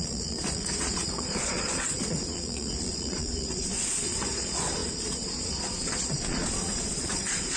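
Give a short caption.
Crickets chirping in a steady high-pitched chorus, with occasional soft knocks and rustles of wrapped parcels being set into a car's boot.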